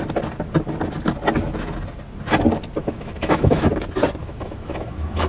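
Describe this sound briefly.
Hard plastic parts of a 1/10-scale RC crawler body being handled and fitted together: irregular clicks, taps and light knocks.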